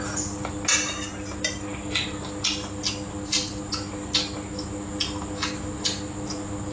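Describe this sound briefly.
Eating sounds: scattered short chewing and mouth clicks, with occasional clinks of a spoon and chopsticks on a stainless steel bowl.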